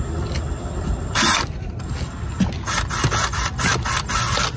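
Ryobi cordless drill boring a small pilot hole into a broken steel Watts link stud for a stud extractor: the bit scrapes and chatters against the metal in irregular short clicks, with one louder rasp about one and a half seconds in.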